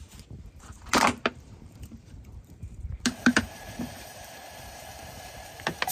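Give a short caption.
Water poured into a cooking pot.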